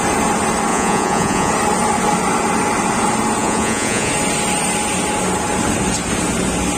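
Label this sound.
construction machinery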